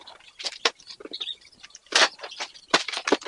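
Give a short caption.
Scattered clicks and knocks.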